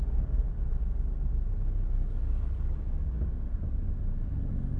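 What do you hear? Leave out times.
Car engine and road rumble heard from inside the cabin while creeping slowly in stop-and-go traffic.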